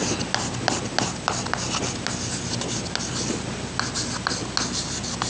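Chalk writing on a chalkboard: a string of short, irregularly spaced taps and light scratches as the chalk strikes and drags across the board to form letters.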